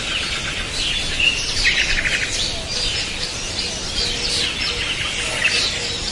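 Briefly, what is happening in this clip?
Birds chirping and trilling in many short overlapping calls over a faint steady hiss.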